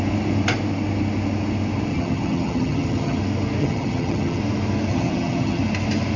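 Diesel engine of a Hitachi ZX210F hydraulic excavator running steadily, a low, even drone. Two brief sharp sounds cut through it, about half a second in and again near the end.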